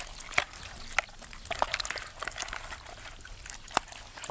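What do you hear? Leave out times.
Wet squelching and squishing of hands kneading a spice marinade into raw poultry pieces in a plastic basin, in quick, irregular squishes.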